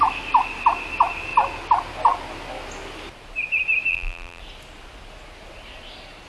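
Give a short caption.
Turkey yelping.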